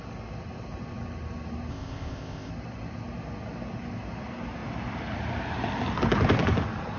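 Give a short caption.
Steady low traffic rumble with three vehicles passing one after another, each swelling up and fading away.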